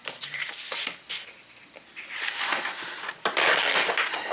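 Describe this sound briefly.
Paper being handled and torn against a scalloped-edge tearing ruler: several short, loud rustling and tearing noises, mixed with hard knocks as the ruler is set down and shifted on the table.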